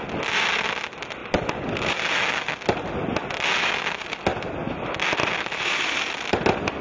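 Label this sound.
fireworks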